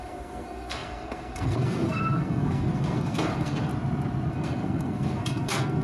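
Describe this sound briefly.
Steady hum and rush of a running pellet grill, with scattered sharp clicks of metal tongs as ribs are handled on the grate.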